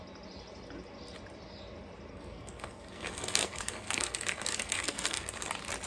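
Crinkly plastic snack packaging being handled. From about three seconds in it rustles in quick, irregular crackles.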